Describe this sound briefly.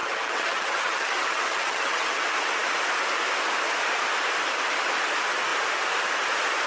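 Shallow river rushing over boulders and rocks: a steady, loud rushing of white water.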